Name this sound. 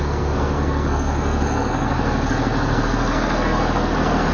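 truck engine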